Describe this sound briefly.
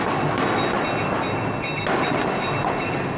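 Aerial fireworks exploding overhead: a string of sharp bangs at irregular intervals, well over a dozen, over a steady background din.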